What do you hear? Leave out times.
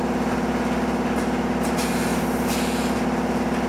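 Pneumatic vertical form-fill-seal packing machine with a servo auger filler running through its bagging cycle.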